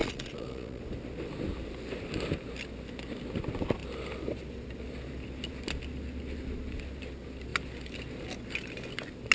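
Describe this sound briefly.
Scattered faint clicks, scrapes and crunches of a climber's gear and boots: rope and metal carabiner handled at a bolted anchor on rock and snow, over a low rumble.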